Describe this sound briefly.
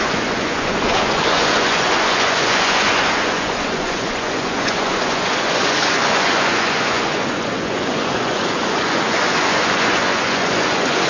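Small waves washing up on a rocky beach.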